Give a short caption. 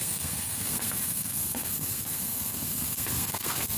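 Small wood campfire of logs and twigs crackling, with irregular sharp pops over a steady hiss.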